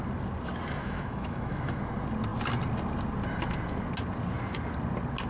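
Scattered light clicks and taps from a magnetic spark plug tool and extension being worked down into a spark plug well, as a new plug is seated in the head. A steady low hum runs under the clicks.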